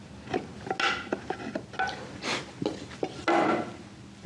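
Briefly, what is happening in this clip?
Hand chisel paring a timber joint, with irregular sharp wooden knocks and short scrapes.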